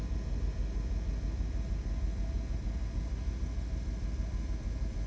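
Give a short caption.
Mercedes-Benz 420SEL's 4.2-litre V8 idling, heard from behind the car near the exhaust. The idle is uneven because one cylinder is misfiring, which the owner suspects is caused by a faulty injector.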